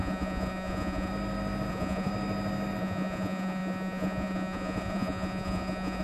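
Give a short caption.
Steady drone of a news helicopter, a constant hum that does not change.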